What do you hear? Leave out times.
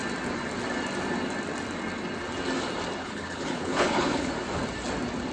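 Koyasan funicular cable car climbing into the upper station: a steady mechanical running noise from the car and its hauling cable.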